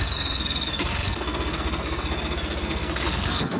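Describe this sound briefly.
An engine running and revving up and down, mixed with a voice and repeated short, sharp sounds.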